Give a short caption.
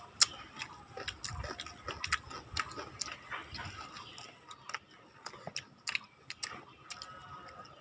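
Close-up eating sounds of people eating rice and fried chicken with their fingers.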